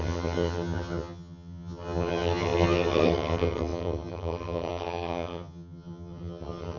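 Electric motor and gearbox of a scale 6x6 RC truck whirring as it drives over dry leaves and grass, dropping out twice for a moment. Around the middle it gets louder, with crackling clicks as the tyres roll over leaves and twigs.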